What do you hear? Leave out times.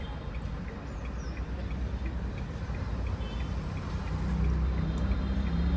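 Street traffic: a steady low rumble of passing vehicles.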